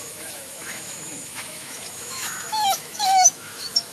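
A dog whining twice in short, high calls near the end, a moment apart, as it tries to get at something hidden under the fence edging.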